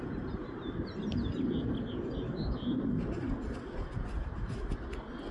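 A few faint chirps from small birds, clustered in the middle, over a steady low rumble of wind buffeting the microphone.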